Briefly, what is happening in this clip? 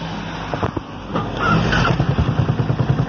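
Cruiser motorcycle engine being started.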